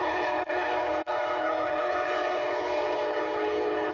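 Amtrak ALC-42 Charger locomotive's horn sounding one long chord of several notes for the grade crossing. It stops sharply about four seconds in.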